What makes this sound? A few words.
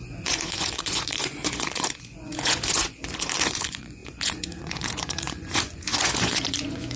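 plastic wrapper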